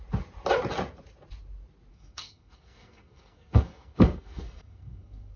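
Packing an open hard-shell suitcase: clothes shuffled about and a few short knocks of hands and items against the case, the loudest two close together about three and a half seconds in, with quiet gaps between.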